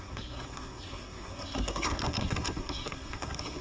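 Typing on a computer keyboard: a few scattered keystrokes, then a quick run of key presses about two seconds in.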